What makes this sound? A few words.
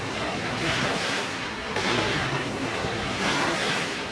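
whoosh effect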